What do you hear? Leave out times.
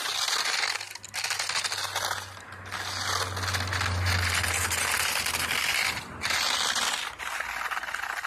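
Small RC car with screw-studded tires and a hot-glued plastic plow driving over packed snow and ice chunks: a dense rattling crackle of clicks and scraping that comes in surges, with short lulls between pushes.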